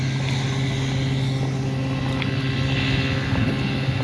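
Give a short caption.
A motor running with a steady low hum that holds one pitch throughout.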